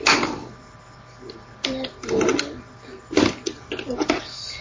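Hands handling a plastic toy on the floor: an irregular run of sharp clicks and clatters with short scuffling sounds between them.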